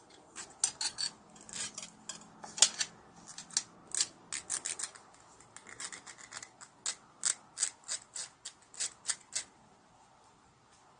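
Small metal file rasping the cut end of 14-gauge copper wire in short, faint strokes, a few a second, smoothing off a sharp burr; the strokes stop about nine and a half seconds in.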